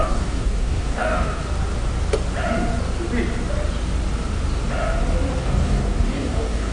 Pantokratora, Corfu, Greece - Pantokratora Square - Πλατεία Παντοκράτωρα
Birds tweeting. A dog is barking. People chatting in the background.